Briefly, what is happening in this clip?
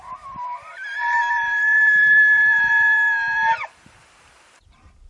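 Bull elk bugling.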